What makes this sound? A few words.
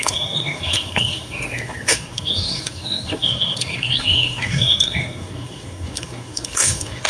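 eating snails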